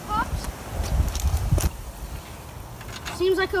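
Wind rumbling on the microphone, swelling about a second in, with a few sharp knocks. A brief high call comes just after the start, and a child's high-pitched voice speaks near the end.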